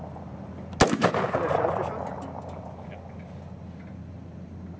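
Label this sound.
shotgun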